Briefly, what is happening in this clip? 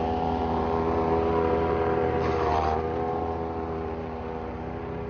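Ravenger wood chipper's small petrol engine running steadily.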